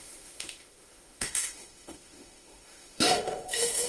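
A few sharp clicks and knocks of a perforated plastic draining lid handled against glass preserving jars, the loudest about three seconds in. Near the end water starts pouring steadily, the water being drained from the jars of tomatoes into a pot.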